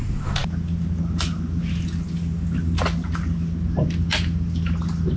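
Low steady hum of a bow-mount electric trolling motor, with a few sharp clicks scattered through it, the loudest about four seconds in.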